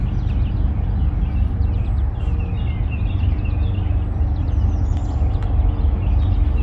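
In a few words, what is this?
birds, train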